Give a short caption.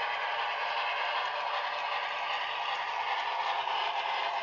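Model Milwaukee F7 4-6-4 locomotive and passenger cars running on layout track.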